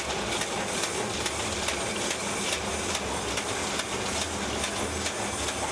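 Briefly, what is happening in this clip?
Bar wrapping machine running at speed: a continuous mechanical clatter of rapid, even clicks over a steady running noise.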